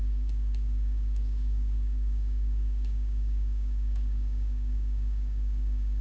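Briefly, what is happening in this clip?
A steady low electrical hum, with about ten faint, irregularly spaced computer-mouse clicks.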